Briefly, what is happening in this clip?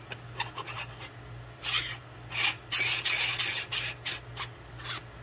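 A threaded fitting being turned by hand on an aluminium oil catch can, making short rasping scrapes.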